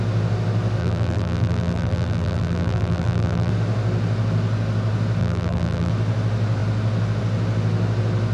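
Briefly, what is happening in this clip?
A steady, loud machine hum with a strong low drone and a few steady higher tones, the constant background noise of a welding shop.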